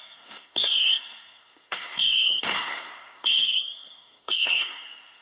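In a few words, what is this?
firework battery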